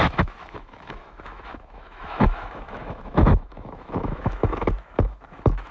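Footsteps crunching in snow, an irregular series of loud crunches about once a second, with low rumbles from the phone's microphone being handled.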